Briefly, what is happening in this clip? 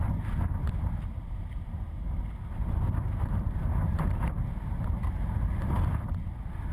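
Strong gusty wind buffeting a camera riding on a flying kite, a loud low rushing and rumbling that swells and eases with the gusts, with many quick flutters through it.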